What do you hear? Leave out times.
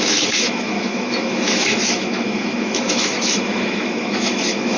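Kitchen bowls and utensils being handled.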